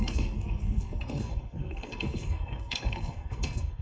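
Wet squelching and rustling of hands mixing chopped goat meat with chopped vegetables on a large tray, with a steady low rumble underneath and a couple of sharp clicks near the end.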